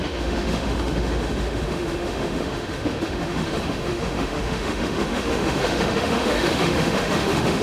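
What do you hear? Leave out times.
Freight train cars rolling past a grade crossing: the steady noise of the wheels running on the rails, swelling and easing slightly as the cars go by, with a steady droning tone underneath.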